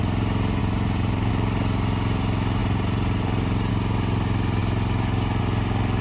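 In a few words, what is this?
snowblower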